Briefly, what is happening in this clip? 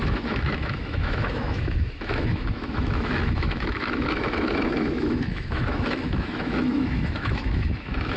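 Mountain bike riding fast down a dirt trail: steady rumble of tyres on dirt and rattle of the bike mixed with wind buffeting the microphone.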